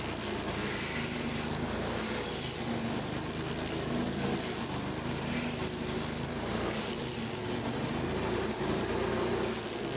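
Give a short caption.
LASKI F500H stump grinder running steadily under load, its toothed cutting wheel grinding into an ash stump. A constant engine note under the dense noise of the teeth chipping wood.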